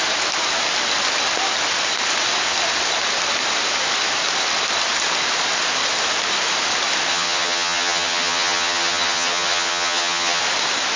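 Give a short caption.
Steady rain falling on rainforest foliage and a gravel path.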